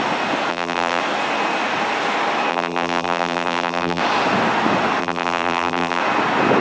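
Steady roar of fast traffic on an expressway as a column of cars drives past.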